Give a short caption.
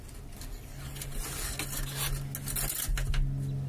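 An oil dipstick on a Yamaha 1.8 L four-stroke jet ski engine is slid down into its tube and drawn back out, giving a few short scrapes and clicks.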